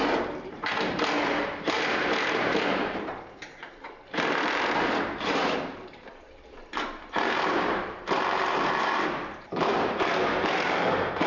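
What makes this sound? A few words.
power tool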